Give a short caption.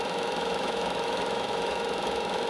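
Chinon SP 330 Super 8 sound projector running, its motor, cooling fan and film transport making a steady whir with a fast, even clatter.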